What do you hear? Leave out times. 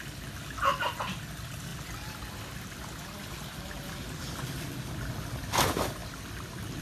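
Steady trickling of water, typical of light rain.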